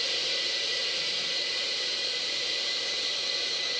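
Loud, steady hiss of rushing air from the debris-impact test rig, with no impact heard.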